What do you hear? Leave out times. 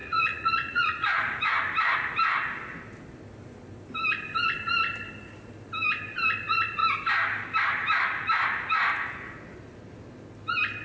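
A caller imitating a young wild turkey's kee-kee run on a turkey call. Groups of three or four high, thin whistled kee notes come with short pauses between them.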